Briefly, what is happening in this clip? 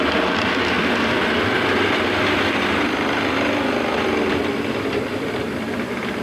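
OO gauge model Class 35 Hymek diesel locomotive and freight wagons running on the layout's track: a steady electric motor hum that wavers a little in pitch, with wheel rattle and light clicks over the rail joints.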